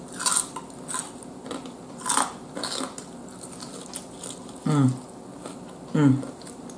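A person biting into and chewing crispy fried chicken, with small crunches scattered through. Two short low "mm" hums come about five and six seconds in.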